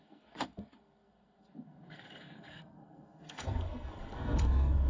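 A few sharp clicks, then the Volvo FH12 truck's diesel engine is cranked and fires about three and a half seconds in, settling into a steady, loud low idle.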